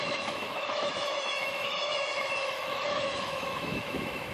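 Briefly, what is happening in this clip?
Container wagons of an EF210-hauled freight train rolling past, with a rhythmic clickety-clack of wheels over rail joints and a steady ringing squeal.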